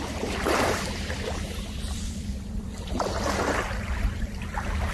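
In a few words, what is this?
sea waves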